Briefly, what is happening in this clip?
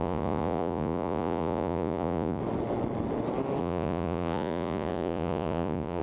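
Electric motor and propeller of an FPV flying wing heard from the onboard camera, a steady droning whine whose pitch rises and falls with the throttle, over wind rush on the airframe.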